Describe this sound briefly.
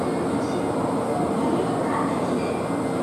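Station platform ambience around a stationary Izukyu 2100 series electric train: a steady hum with a faint held tone, and indistinct voices of people on the platform.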